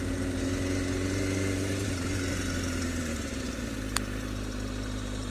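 Kawasaki Ninja ZX-6RR inline-four motorcycle engine running at low, steady revs as the bike rolls slowly. The note drops a little past halfway through, with a single short click about four seconds in.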